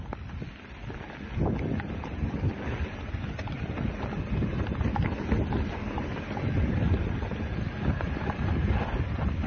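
Wind buffeting the microphone of a camera on a mountain bike descending a dirt trail, with a steady low rumble of tyres on dirt. Short knocks and rattles of the bike over bumps are scattered throughout.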